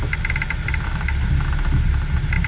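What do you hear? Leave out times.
Low, uneven rumble of an off-road vehicle's engine running slowly at a creek crossing, heard through a hood-mounted camera with wind buffeting the microphone, and a few scattered clicks.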